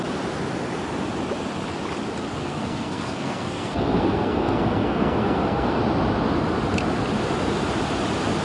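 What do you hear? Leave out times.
A fast mountain creek rushing over rocks.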